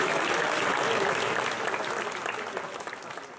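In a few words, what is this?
applause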